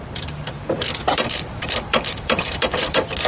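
Socket ratchet clicking in quick back-and-forth strokes, about four clicks a second, as it drives a Torx screw into a metal frame.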